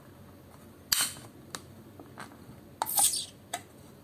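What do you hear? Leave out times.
Ring-pull lid of a canned tuna tin being opened and the open can handled.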